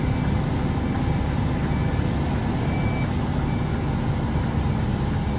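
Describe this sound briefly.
Truck's diesel engine running steadily, heard from inside the cab.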